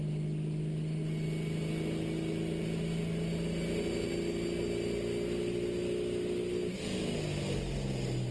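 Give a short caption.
A first-generation Cummins 12-valve inline-six turbo diesel with a P-pump, heard from inside the cab as it runs under full load on a chassis dyno, its pitch climbing slowly as the revs build.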